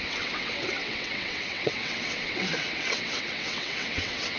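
Steady high insect drone, like crickets or cicadas, with light handling noise and one sharp knock about one and a half seconds in, such as a pot set against the stone ledge.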